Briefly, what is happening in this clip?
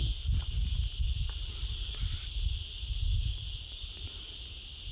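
A steady, high-pitched chorus of insects chirring without a break.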